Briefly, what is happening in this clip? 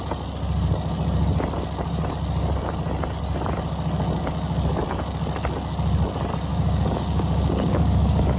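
Wind buffeting the microphone of a moving vehicle.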